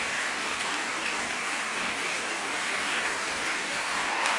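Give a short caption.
Arena audience applauding after a figure-skating performance.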